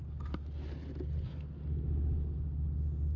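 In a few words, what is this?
rumble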